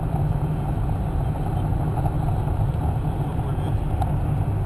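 Steady engine and tyre noise inside a car driving on a wet highway.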